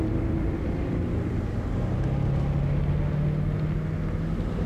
Berlin: Vermessungspunkt Maybachufer / Bürknerstraße - Klangvermessung Kreuzkölln ::: 29.12.2010 ::: 16:29